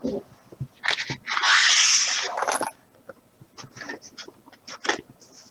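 Plastic counting tokens and a laminated exercise card being handled on a wooden table: a few light clicks, a scraping rush about two seconds in that is the loudest part, then scattered soft clicks.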